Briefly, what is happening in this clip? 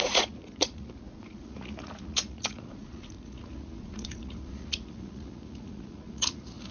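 Close-miked eating of noodles: wet chewing and many small mouth clicks.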